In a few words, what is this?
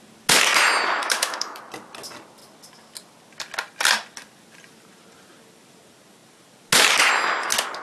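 rifle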